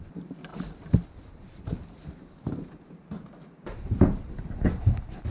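Scattered knocks and thuds with a sharp one about a second in, then a louder cluster of footsteps and knocks near the end as someone walks through a door onto a wooden floor.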